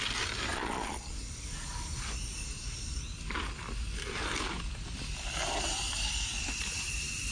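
A hoe scraping and chopping through wet concrete mix in a wheelbarrow in repeated strokes, while a hose nozzle sprays water into the mix, over a steady low rumble.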